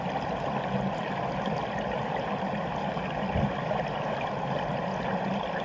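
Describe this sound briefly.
Spring-fed river water flowing past a camera submerged in the current, a steady, muffled rushing. A few brief low knocks break through.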